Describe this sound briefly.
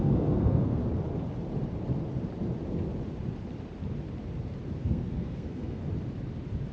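Thunder rumbling over steady rain.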